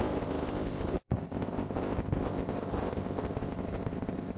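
Wind buffeting the microphone on a sailing ship's deck: a loud, steady rush with no pitch to it. It cuts out for an instant a little over a second in, then carries on.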